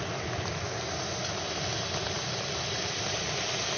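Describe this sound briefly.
Two tezutsu, hand-held bamboo tube fireworks, spraying sparks with a steady rushing hiss and a deep rumble.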